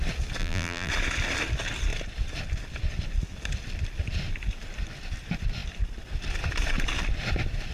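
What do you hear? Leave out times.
Mountain bike rolling along a leaf-covered dirt singletrack: the tyres crunch through dry fallen leaves while the bike and its handlebar-mounted camera rattle and knock over bumps in the trail.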